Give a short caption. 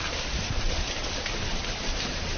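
Rain falling steadily: a dense, even hiss with scattered sharper ticks of single drops striking close by.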